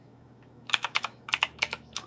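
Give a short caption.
Plastic Blu-ray case being handled and opened.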